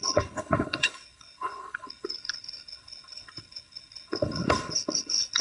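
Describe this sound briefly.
Small taps and clicks of a soldering iron against the underside of a CRT TV's circuit board as a resistor is soldered in.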